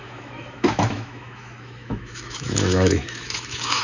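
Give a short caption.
Foil-wrapped trading card packs being pulled from a cardboard box and handled.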